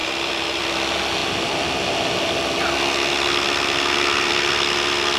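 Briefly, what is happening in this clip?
Paramotor engine and propeller running steadily in flight, a continuous even hum at constant power.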